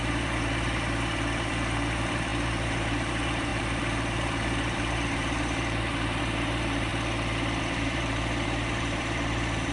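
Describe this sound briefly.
A John Deere compact tractor's engine running steadily, with a constant low hum.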